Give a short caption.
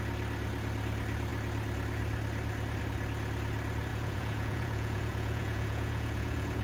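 TimberKing band sawmill running at a steady speed.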